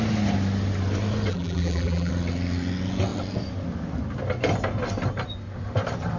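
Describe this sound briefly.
Hydraulic excavator's diesel engine running under load as the bucket pushes and scrapes loose soil and rock, with scattered knocks and clanks of stone and steel.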